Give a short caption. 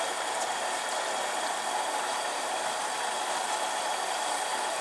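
Propane turkey fryer running with a turkey in the hot oil: a steady roar of noise from the burner and the frying oil.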